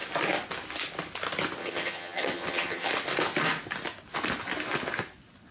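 Wrapping crinkling and rustling as a small item is unwrapped by hand: a run of uneven crackly rustles that stops about four and a half seconds in.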